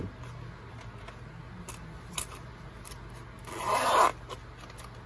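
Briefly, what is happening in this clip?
Things being packed into a fabric backpack.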